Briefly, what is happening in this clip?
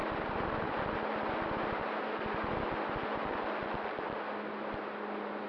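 Radio-controlled model Cessna 188 in flight, heard from its onboard camera.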